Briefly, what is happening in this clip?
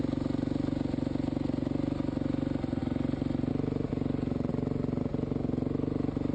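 Dirt bike engine running at a steady idle.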